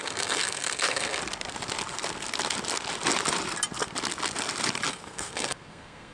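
Plastic instant-noodle packet crinkling as the dry noodle block inside is squeezed and crushed by hand, with one sharp crack about half a second in. The crinkling stops abruptly near the end.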